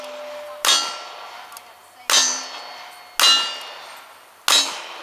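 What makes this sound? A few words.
revolver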